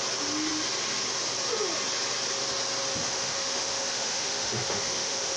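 Vacuum cleaner running steadily: a constant, even rushing whir with a faint steady hum.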